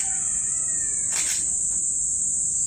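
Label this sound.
pistol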